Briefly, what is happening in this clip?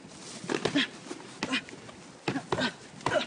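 Boxing gloves landing punches in sparring: a series of sharp slaps, irregular and in quick clusters, starting a little way in.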